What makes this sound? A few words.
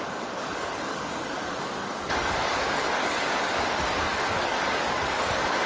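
weir water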